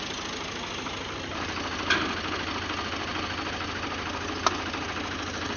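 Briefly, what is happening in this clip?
Tractor's diesel engine idling steadily.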